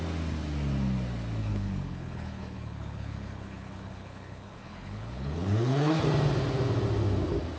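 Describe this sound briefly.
Ford Focus ST's 2.5-litre turbocharged five-cylinder engine sounding through a Cobra Sport stainless steel cat-back exhaust with resonated centre section.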